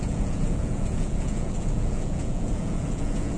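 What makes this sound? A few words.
bus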